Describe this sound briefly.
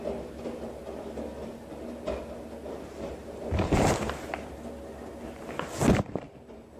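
Girbau commercial front-load washer drum turning during a hot wash, with wet laundry and soapy water sloshing over a low steady hum.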